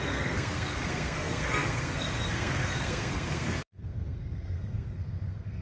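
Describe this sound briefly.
Steady road and traffic noise from a car driving: a low rumble with hiss.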